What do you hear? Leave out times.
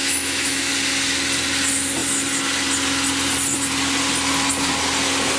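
Self-propelled CSX maintenance-of-way track machines passing close by on the rails: loud diesel engine running, with a few short bursts of hiss.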